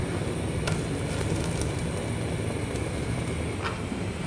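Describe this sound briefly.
A slice of egg-soaked bread frying in butter in a pan: a soft, steady sizzle with scattered small crackles.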